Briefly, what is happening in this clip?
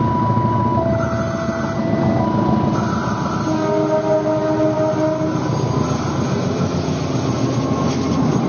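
Locomotive-hauled passenger train passing close.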